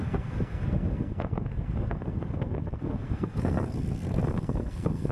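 Wind buffeting the microphone of a camera carried on a racing bicycle at speed, a steady low rumble with many short clicks and knocks running through it.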